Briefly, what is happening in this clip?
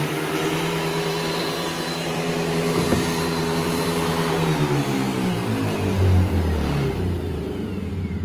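Metabo DH330 thickness planer, fitted with a Sheartak 40-cutter carbide spiral cutterhead, running while planing an oak board.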